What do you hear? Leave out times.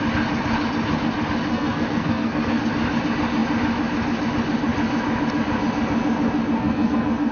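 ChME3 shunting diesel locomotive's six-cylinder diesel engine running steadily with a constant low hum while it moves passenger coaches.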